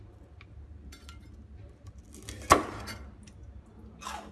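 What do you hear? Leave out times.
Chef's knife cutting through crispy roast pork belly crackling on a wooden chopping board. Crunches of the crisp skin and knocks of the blade come several times.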